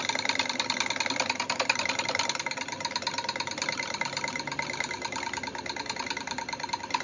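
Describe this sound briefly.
Wire whisk beating egg yolk and oil in a stainless steel bowl to emulsify it into mayonnaise: a fast, steady, rhythmic rattle of wire against metal.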